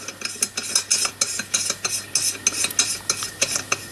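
A small metal blast nozzle being screwed by hand onto the threaded blast pipe of a miniature steam locomotive, made from bronze valve guides: a run of light metallic clicks and scrapes, several a second.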